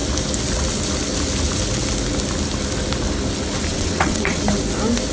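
Chopped onion and garlic sizzling steadily in oil in a nonstick frying pan while being stirred with a wooden spoon, with a few sharp clicks near the end.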